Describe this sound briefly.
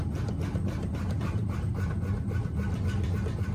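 Power hammer running, its ram pounding a red-hot leaf-spring steel blank in rapid, even blows over the machine's steady low drone.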